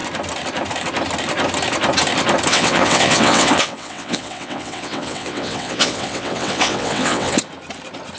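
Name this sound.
stationary engine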